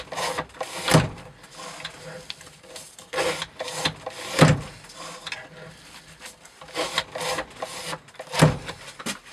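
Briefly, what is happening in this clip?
Rope being cut on a weighted edge-retention test rig against a CPM Cru-Wear knife edge: a repeated rasping rub of cord across the blade.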